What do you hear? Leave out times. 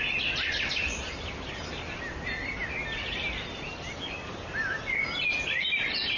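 Small birds chirping in scattered bursts, faint. A few single sharp taps of a knife on a wooden cutting board come in between.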